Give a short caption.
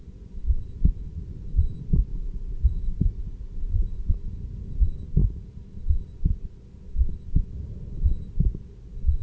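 Heartbeat: low thudding beats repeating in a steady, even rhythm, as picked up in a close heartbeat recording.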